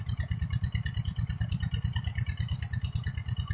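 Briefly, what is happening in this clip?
A small engine, the irrigation water pump's, running steadily with a fast, even chugging.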